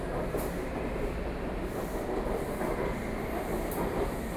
Minquan West Road Station, Taipei City - in the MRT stations